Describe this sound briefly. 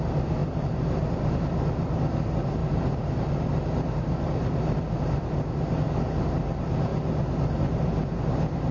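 Hino Blue Ribbon city bus's diesel engine idling steadily, heard from inside the passenger cabin while the bus stands still.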